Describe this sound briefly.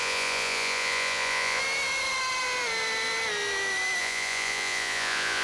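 Small drone's electric motors and propellers whining steadily under power as it climbs.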